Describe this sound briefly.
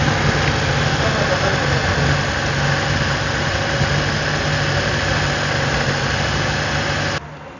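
Fiat Palio petrol engine idling steadily while water is flushed through its cooling system.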